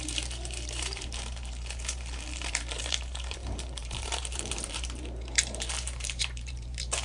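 Plastic and cardboard toy packaging crinkling and crackling as it is handled and pulled open, in quick irregular crackles with a few sharper snaps near the end. A steady low hum runs underneath.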